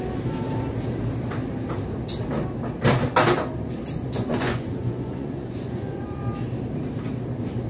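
Metal clattering and knocking as a range-hood grease filter is unclipped, pulled out and handled, with the loudest knocks about three seconds in.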